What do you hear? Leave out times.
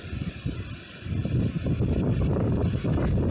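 Cyclone-force wind gusting, buffeting the microphone in uneven rumbling surges.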